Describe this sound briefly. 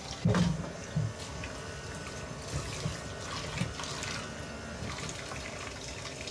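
Kitchen tap running into a steel pot in the sink while hands rinse things in it.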